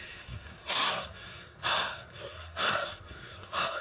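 A person breathing audibly close to the microphone: four short, breathy huffs about a second apart.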